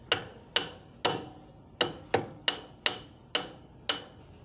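Light hammer taps driving a new forklift kingpin bearing into its seat in the steering knuckle: about nine sharp metallic strikes, two to three a second with a short pause near the middle, each with a brief ring.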